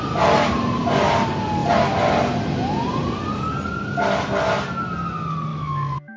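Fire engine siren wailing, slowly rising and falling twice, with a few short horn blasts and a low engine rumble underneath. The sound cuts off suddenly about six seconds in.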